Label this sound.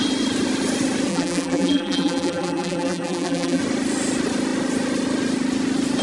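hum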